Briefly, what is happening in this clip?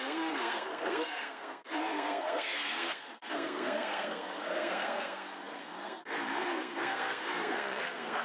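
Enduro dirt bike engines revving hard and unevenly on a muddy climb, the pitch rising and falling over and over with sudden cut-offs as the throttle is blipped and shut.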